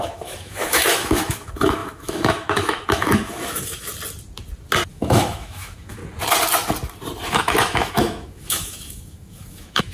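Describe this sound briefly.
Small foam beads shaken and poured out of plastic jars into a glass tray: irregular bursts of rattling and pattering, with sharp clicks and taps of the plastic containers being handled between pours.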